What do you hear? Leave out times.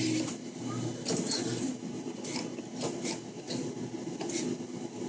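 Arcade machine ambience: a steady electrical hum with scattered clicks and knocks.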